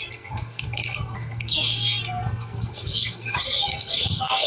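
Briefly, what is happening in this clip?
Budgerigar chicks nibbling and tearing at fresh leafy greens: faint, irregular soft clicks and crackles of beaks on leaves and stems, with a light rustle.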